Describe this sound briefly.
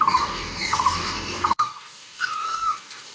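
Blue-throated barbet calling.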